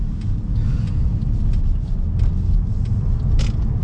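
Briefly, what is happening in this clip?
Cabin noise of a Mercedes C230 on the move: a steady low rumble of engine and road noise, with a few faint ticks.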